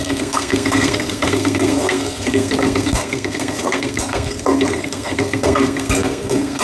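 Chillies, garlic and whole spices sizzling in hot oil while a spatula stirs them round a dark-coated kadai, scraping and tapping against the pan several times a second.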